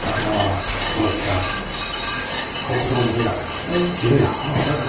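A spoon stirring in a stainless steel pot, scraping and rubbing against the metal.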